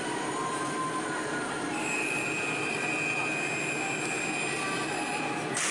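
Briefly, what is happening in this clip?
Interior of a Siemens VAL 208 automatic metro train standing at a station.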